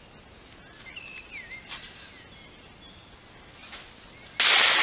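Birds chirping faintly, then, about four and a half seconds in, one sudden, very loud AR-15 rifle shot that rings off and fades over about half a second.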